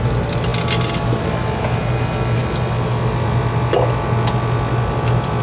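Small electric coolant pump running with a steady hum in an RC truck's water-cooling loop, with one short click about three and a half seconds in.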